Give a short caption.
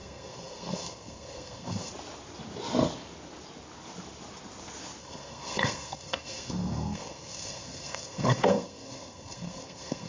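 Pigs grunting in short, separate grunts at irregular intervals, with quiet gaps between them.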